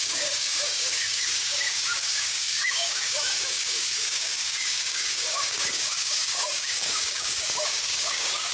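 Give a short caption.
Light rain falling on a puddled dirt yard: a steady faint hiss with many small scattered plinks of drops hitting standing water.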